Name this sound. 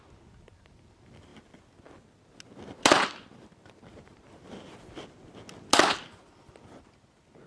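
pistol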